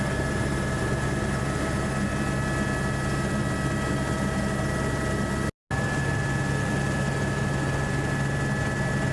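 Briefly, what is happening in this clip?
Helicopter in flight heard from inside the cabin.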